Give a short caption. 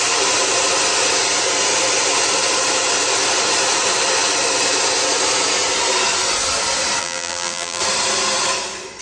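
Somoya hand-held hair dryer running steadily, blowing air on hair being worked with a round brush.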